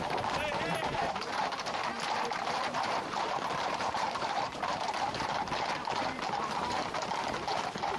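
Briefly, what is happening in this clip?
Hooves of a tight pack of Camargue horses clattering on asphalt, many strikes overlapping without a break, under the voices of a crowd running alongside.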